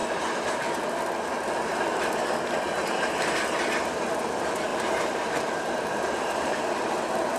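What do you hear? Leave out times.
Freight cars of a mixed freight train rolling past at speed: a steady rumble and clatter of steel wheels on the rails.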